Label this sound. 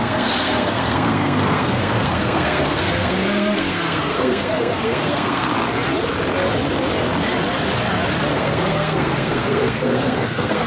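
motorcycle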